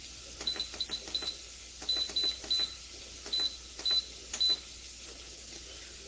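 Instant Pot control panel beeping as its buttons are pressed: about ten short, identical high beeps, each with a faint click, in quick clusters between about a half and four and a half seconds in, as the sauté time is raised.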